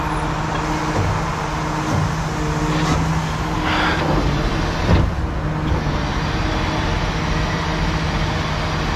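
Heavy recovery truck's diesel engine running steadily, with a short knock about four and a half seconds in.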